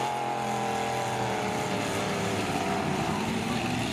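Demolition derby trucks' engines running hard and revving, the pitch rising and falling as they drive across the mud pit.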